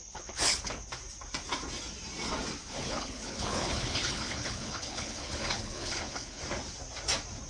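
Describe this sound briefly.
Masking tape and masking paper being peeled off a freshly epoxy-coated boat hull and gathered up: intermittent faint rustling and tearing.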